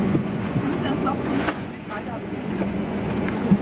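Airliner cabin ambience aboard a parked Boeing 757-300 during deplaning: a steady low hum from the aircraft's cabin systems, with muffled passenger voices and a few light clicks and rustles.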